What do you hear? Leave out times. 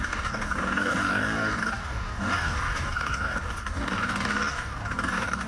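Kawasaki KDX220 two-stroke dirt bike engine running close up under trail riding, its revs rising and falling with the throttle.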